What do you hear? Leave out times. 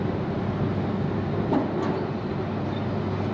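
Steady loud rumble and hum of sugar-factory machinery at the cane-unloading crane, broken by a few sharp clanks.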